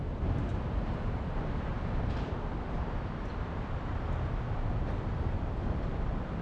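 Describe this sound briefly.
Steady low rumble of city street traffic and general urban ambience, with no single sound standing out.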